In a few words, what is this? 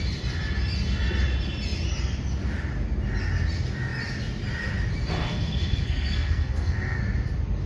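crow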